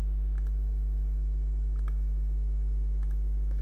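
Steady low electrical hum, a mains-type buzz in the recording, with a few faint mouse clicks over it.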